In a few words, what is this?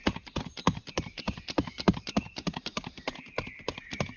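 knocking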